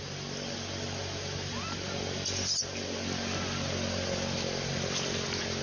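A baby macaque gives one short, high-pitched squeal about two and a half seconds in, over the steady low hum of an engine running.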